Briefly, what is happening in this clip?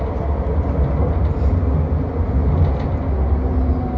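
Alstom Citadis X05 tram running on the rails: a steady low rumble with a motor whine that rises and falls.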